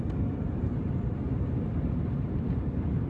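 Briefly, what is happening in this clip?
Steady cabin noise of an Airbus A320 in the climb, heard inside the cabin from a window seat over the wing: the even low rumble of its two IAE V2500 turbofan engines mixed with the rush of air past the fuselage.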